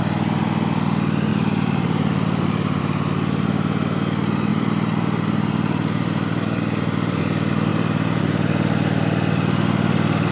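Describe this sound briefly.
Husqvarna zero-turn riding mower's engine running steadily as it mows, with small rises and falls in pitch.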